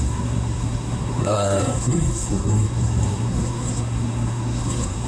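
A pause in a van cabin: a steady low hum under a thin, steady, high-pitched whine, with a brief murmured sound about one and a half seconds in.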